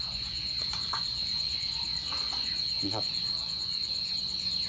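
Crickets trilling steadily in one continuous high note, with a couple of faint clicks about a second in.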